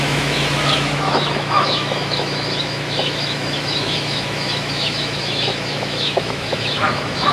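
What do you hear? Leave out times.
Small birds chirping over and over in quick short calls.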